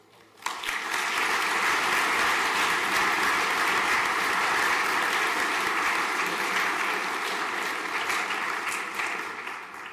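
A large audience applauding: the clapping starts about half a second in, holds steady, and dies away near the end.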